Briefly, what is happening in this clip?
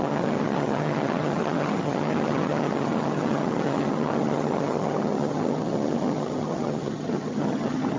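Sea-Doo RXP personal watercraft running at speed: a steady engine drone under rushing water and wind on the microphone.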